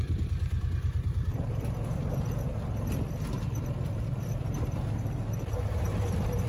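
A motor vehicle's engine running steadily at low speed as it drives along a dirt road, with a continuous low rumble.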